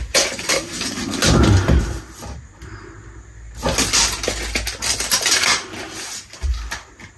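Clicks, taps and knocks of metal shelf brackets and a tape measure being handled on a wooden shelf board, with two sharper clicks about four and five and a half seconds in.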